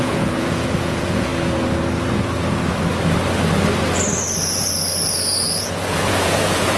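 Suzuki Jimny's engine running under load as it wades through muddy water, with a steady wash of splashing water. About three and a half seconds in, a high whistling squeal dips slightly in pitch and lasts under two seconds.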